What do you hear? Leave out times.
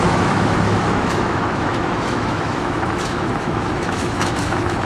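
Street traffic ambience: cars and other vehicles passing, their engine hum and tyre noise swelling and fading.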